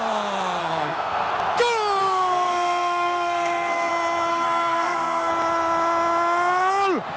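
Football TV commentator's long, drawn-out goal scream. A first held shout falls in pitch and breaks off about a second in, then a second shout is held at one steady pitch from about two seconds in until near the end, over the noise of a stadium crowd.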